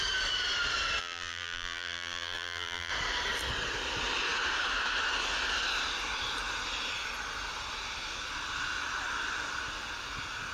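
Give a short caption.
Ryanair Boeing 737's jet engines on the takeoff roll.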